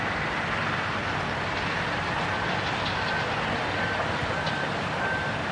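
A vehicle's reversing alarm beeping, five short beeps on one high pitch about 0.7 s apart, starting about two and a half seconds in, over steady vehicle noise.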